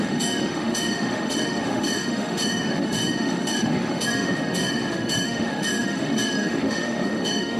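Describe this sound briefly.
Railroad passenger car rolling along the track, a steady rumble with a few clunks.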